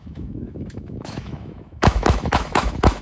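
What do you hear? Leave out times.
Pistol gunfire.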